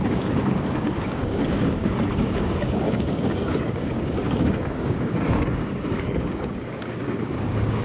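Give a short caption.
Plastic pickup bed liner dragged over a gravel and dirt driveway, scraping and grinding steadily as the truck tows it slowly like a sled.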